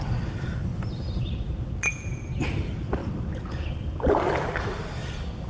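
Boots wading through shallow water, sloshing and splashing with each step in uneven swishes, the loudest two near the end. One sharp click sounds just before the middle.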